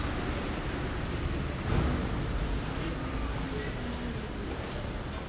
Ascolto il tuo cuore, città. I listen to your heart, city. Chapter CLX - “Outdoor market on Saturday afternoon with light rain at the time of covid19”: Soundwalk
“Outdoor market on Saturday afternoon with light rain at the time of covid19”: Soundwalk
Chapter CLX of Ascolto il tuo cuore, città. I listen to your heart, city.
Saturday, March 6th, 2021. Walking in the outdoor market at Piazza Madama Cristina, district of San Salvario, four months of new restrictive disposition due to the epidemic of COVID19.
Start at 3:47 p.m. end at 4:05 p.m. duration of recording 17'39”
The entire path is associated with a synchronized GPS track recorded in the (kml, gpx, kmz) files downloadable here: